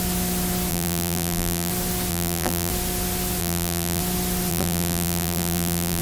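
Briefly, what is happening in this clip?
Steady hiss with a low electrical hum in the background of the recording, and no audible speech.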